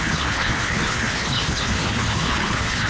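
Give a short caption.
A small bird chirping in quick, short repeated notes over a steady low hum of honeybees foraging in a flowering eucalyptus tree.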